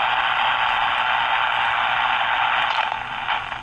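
Steady hiss of band noise from an HF single-sideband receiver's speaker, tuned to a quiet 20-metre band with no station heard. Near the end a few sharp clicks of the front-panel keypad buttons sound as a frequency is keyed in, and the hiss drops away.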